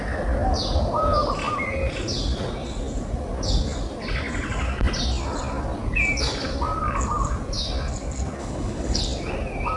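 Birds calling: short high chirps repeated about once a second, with a few lower warbled calls among them. A single sharp click a little past the middle stands out above them.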